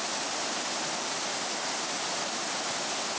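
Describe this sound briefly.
Rushing water of a tiered waterfall cascading over rock ledges, a steady even rush.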